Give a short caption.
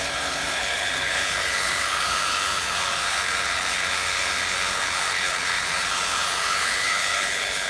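Electric motors of a Huina radio-controlled toy excavator whirring, the whine wavering and shifting in pitch as the boom, arm and bucket dig and the upper body swings.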